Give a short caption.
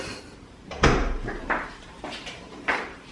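Kitchen handling sounds.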